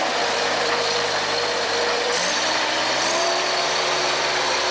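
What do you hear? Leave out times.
Bobcat 763 skid steer loader's diesel engine running as the machine drives and turns.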